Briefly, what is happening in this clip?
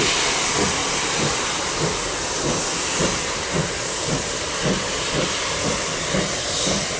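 Steam locomotive pulling a train away with its cylinder drain cocks open.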